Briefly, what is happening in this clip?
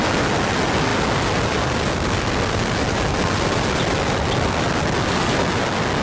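Starship Super Heavy booster's 33 Raptor engines at liftoff: a loud, continuous rumble that slowly fades as the rocket climbs away.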